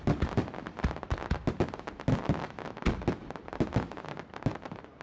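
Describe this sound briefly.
Aerial fireworks fired as a rapid barrage.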